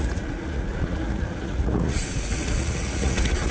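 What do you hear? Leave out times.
Mountain bike descending a dirt trail: wind rushing over the camera microphone, with the tyres rolling on dirt and the bike rattling and knocking over bumps.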